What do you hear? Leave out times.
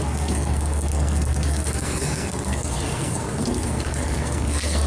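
Pot of chicken, potato and pepper stew simmering, with wet dripping and bubbling of sauce. A steady low hum swells and fades underneath.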